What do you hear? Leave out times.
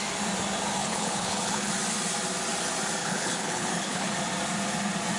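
Steady hiss of steam from a standing LMS Black Five steam locomotive, No. 44767.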